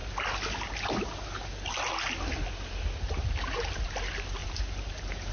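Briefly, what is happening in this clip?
Shallow paddy-field water splashing and trickling as people wade and work a fishing net by hand.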